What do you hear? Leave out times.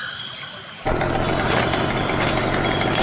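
A steady, high-pitched chorus of insects with a few short rising chirps.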